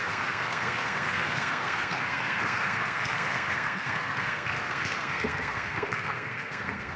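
Large audience applauding, steady for several seconds and then dying away near the end.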